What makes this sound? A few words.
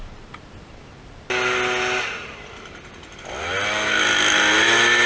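chainsaw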